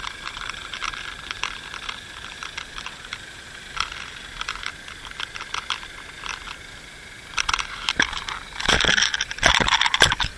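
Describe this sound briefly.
Muffled underwater clicks, rattles and scrapes from a fishing rig with a camera and bucktail jig dragging across a sandy bottom.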